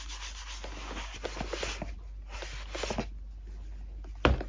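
Fleece buffing mitt rubbed briskly over a leather boot and the edge of its sole, the rubbing stopping about two seconds in; a few light knocks follow, then a single sharp thump near the end.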